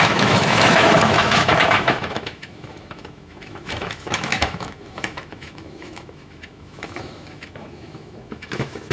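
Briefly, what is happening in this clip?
Plastic bag of frozen French fries crinkling as it is handled, and the frozen fries clicking and rattling as they are poured out and spread onto a parchment-lined baking tray, in three bouts.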